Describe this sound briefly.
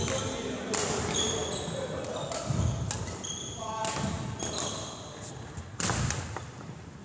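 Sports shoes on a wooden hall floor during badminton footwork drills: repeated thuds of landing steps and lunges, mixed with many short high squeaks of rubber soles.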